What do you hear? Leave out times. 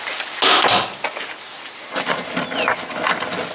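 Recovered magnet-fishing finds being handled.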